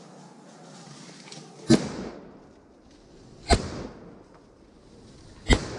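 Three rifle shots from a semi-automatic Browning MK3 Eclipse in .300 Win Mag, fired about two seconds apart, each followed by a short echo that dies away.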